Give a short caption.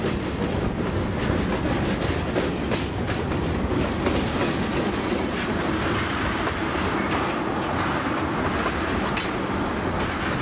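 Freight train cars, boxcars and tank cars, rolling past with their wheels clacking steadily over the rail joints.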